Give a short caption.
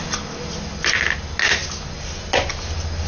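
Small metal parts (flat rings, a disc and cylindrical cups) being set down one at a time on cardboard: a string of irregularly spaced sharp clicks and clacks.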